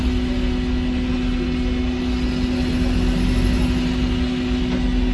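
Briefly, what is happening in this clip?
Cabin sound of a Volvo B5LH hybrid bus: a steady low rumble with a constant, even hum from the drivetrain.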